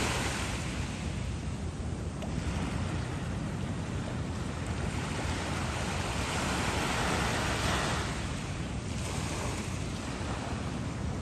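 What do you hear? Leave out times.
Small ocean waves washing in.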